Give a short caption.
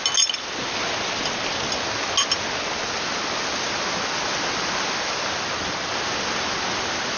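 Steady rushing wash of surf on a rocky shoreline.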